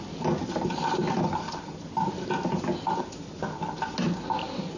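A string of faint, irregular taps and ticks as fresh yeast is crumbled by hand into the stainless-steel bowl of an Ankarsrum stand mixer, the metal bowl ringing briefly after some of them.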